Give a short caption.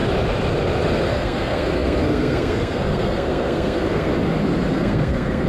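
Rough surf breaking and washing over rock ledges, a steady rushing noise, with wind buffeting the microphone.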